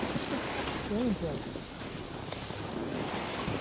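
Steady outdoor hiss on the microphone, with a faint voice briefly about a second in and a swell of higher hiss around three seconds in.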